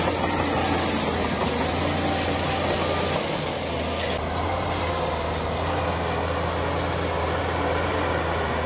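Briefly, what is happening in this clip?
Shantui crawler bulldozer's diesel engine running steadily under load as the machine pushes a blade full of dirt, with a deep, even drone.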